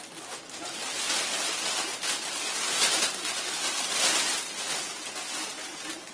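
Thin plastic shopping bag rustling and crinkling as a cat moves inside it. It swells from about half a second in, is loudest around the middle, and eases off near the end.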